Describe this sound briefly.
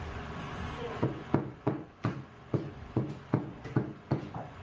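Food being chopped on a wooden board.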